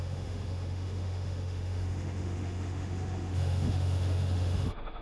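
Dinghy outboard motor running at a steady speed, a low even hum that gets louder about three and a half seconds in and cuts off abruptly near the end.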